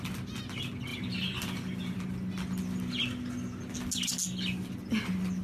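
Budgerigar wings flapping in a short flurry of three quick beats about three and a half seconds in, with a few faint chirps before it. A steady low hum runs underneath.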